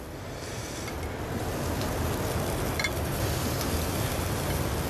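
Chicken sosaties sizzling on a wire braai grid over hot charcoal, a steady hiss, while a knife scrapes along the skewers to push them off, with one sharp metallic click about three seconds in.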